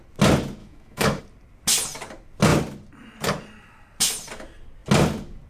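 A chiropractic drop table's section thudding down under repeated hand thrusts, about eight loud thuds roughly three-quarters of a second apart, some stronger than others.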